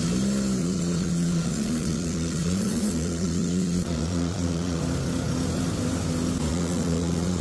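Diesel tractor engines labouring as they pull a stuck, sand-loaded trolley. In the first half the engine revs up and down. About halfway through it cuts to a steadier, rattling engine note.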